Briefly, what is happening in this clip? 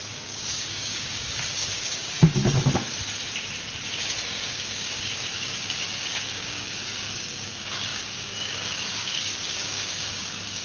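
Pressure-washer water jet spraying onto the coil of a wall-mounted split air-conditioner indoor unit as it is cleaned: a steady hiss.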